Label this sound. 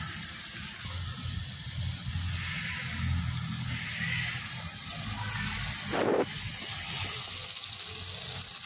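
DC motor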